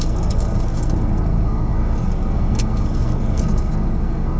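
Steady low hum of a car idling, heard from inside the cabin, with scattered light clicks and jingles of rings and bracelet as a small bottle is handled.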